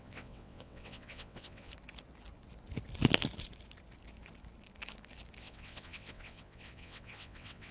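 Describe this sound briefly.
Two prairie dogs gnawing kernels off a raw white corn cob: a steady run of small crisp crunches and bites.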